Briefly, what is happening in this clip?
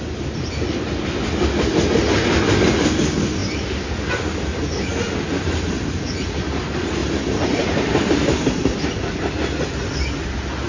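Freight cars of a passing train (tank cars, boxcars and covered hoppers) rolling by close at hand.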